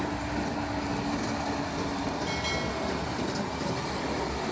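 Heavy dump trucks driving along an unpaved haul road: a steady, loud rumble of engines and tyres.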